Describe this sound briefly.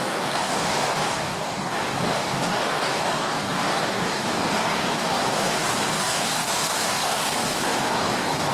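Ocean surf: waves washing in and out as a continuous rush that swells and ebbs slowly.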